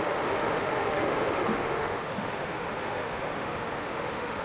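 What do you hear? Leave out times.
Insects droning steadily at two high pitches over a broad rushing hiss.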